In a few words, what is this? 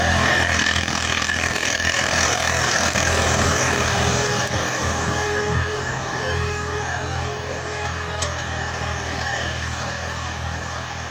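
tractor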